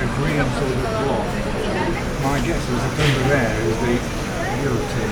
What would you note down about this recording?
Köln, Schokoladenmuseum / chocolate museum, chocolate production for tourists, people waiting for sweets, (Sony PCM D50, Primo EM172)